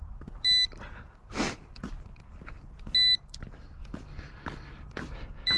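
RC low-battery warning beeper giving short, high beeps about every two and a half seconds, three in all, signalling the flight pack has run down to low voltage. A brief rustle about one and a half seconds in.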